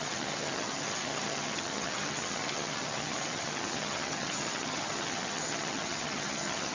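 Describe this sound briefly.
Fast-flowing floodwater rushing past in a steady, unbroken wash of noise.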